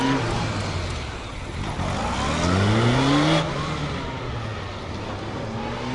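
Honda CB1300P police motorcycle's inline-four engine revving up in repeated rising bursts while riding a cone slalom. The longest, loudest climb in pitch comes about two to three seconds in and cuts off suddenly.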